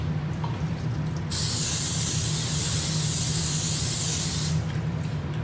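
Aerosol cooking-oil spray can spraying: one steady hiss of about three seconds, starting a little under one and a half seconds in.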